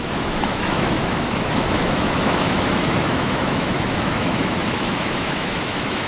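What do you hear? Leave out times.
Ocean surf.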